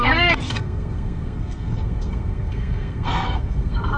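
Steady low rumble of road and engine noise inside a car's cabin, with a voice trailing off at the start and a brief voice sound about three seconds in.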